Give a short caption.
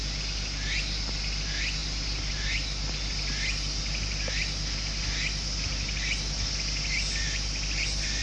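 Insects chirping.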